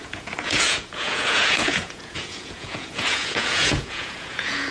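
Cardboard scraping and sliding as a shoebox is pulled out of a corrugated shipping box, in several rough strokes with a few sharp clicks, then a dull thump a little before four seconds as the box is set down on the table.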